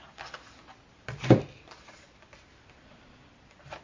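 Oracle cards being handled and drawn from the deck: a few soft card ticks and taps, with one louder knock about one and a half seconds in.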